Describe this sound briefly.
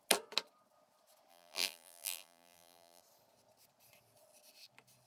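Light handling noises on a workbench.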